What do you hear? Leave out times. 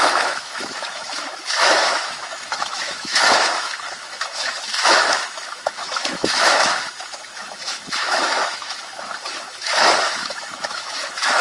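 Plastic bucket bailing muddy water from a shallow channel.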